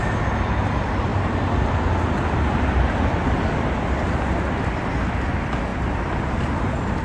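Steady road-traffic rumble of cars passing on a multi-lane city road.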